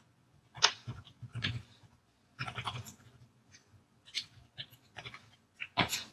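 Computer keyboard being typed on: short, irregular clusters of faint key clicks.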